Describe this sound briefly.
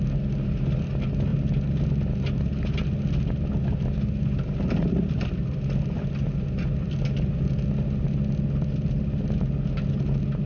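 A 4x4's engine runs steadily under load while its tyres crunch along a rough gravel track, heard from inside the vehicle. Scattered sharp clicks and knocks, bunched in two spells, come from stones and the bumpy surface.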